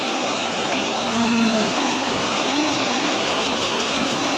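Waterfall's steady rush of falling water, a constant hiss with faint voices briefly audible under it.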